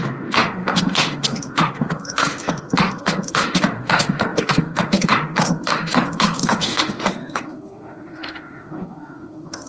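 A horse's hooves clip-clopping on a hard concrete yard at a steady walk, stopping about seven and a half seconds in as the horse halts.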